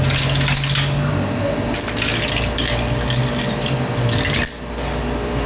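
Water poured from a plastic pitcher into an aluminium foil pan over a raw steak, splashing in several spurts for about four seconds, with a sharp tick about four and a half seconds in.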